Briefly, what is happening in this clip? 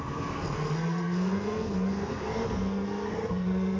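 125cc two-stroke shifter kart engine at racing speed, heard from a camera mounted on the kart; the revs climb and drop again and again, rising in short steps and falling away between corners.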